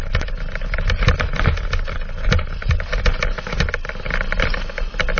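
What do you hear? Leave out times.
Mountain bike being ridden fast over a rough, rocky trail: a dense run of rattles, clatters and knocks from the frame and wheels hitting rocks, over the steady rumble of wind on the microphone.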